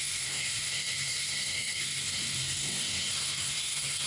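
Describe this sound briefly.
Cordless drill spinning a polishing pad against a red tail light lens, buffing in rubbing compound. The motor runs at a steady speed in several long stretches, broken by short silent gaps.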